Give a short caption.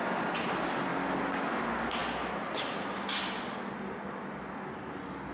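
Steady street traffic noise heard through an open balcony door.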